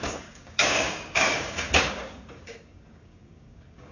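Oven door being opened, a metal springform pan set onto the oven rack, and the door shut: a handful of metallic clanks and knocks over the first two to three seconds, the longest about a second in.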